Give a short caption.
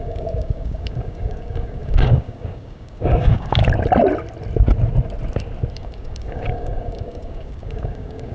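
Muffled underwater sound picked up by an action camera in its waterproof housing while snorkeling.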